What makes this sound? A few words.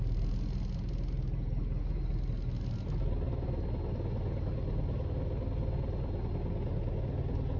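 engine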